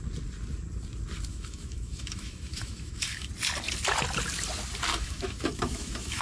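Muddy paddy water sloshing and splashing around wading bare feet, then sharp clicks and knocks as a plastic fish box is handled, starting about two and a half seconds in and loudest near the end, over a steady low rumble.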